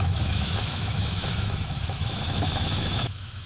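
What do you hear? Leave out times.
Water rushing and hissing along the hull of a Dehler 36 CWS sailing yacht under sail in strong wind, with wind rumbling on the microphone.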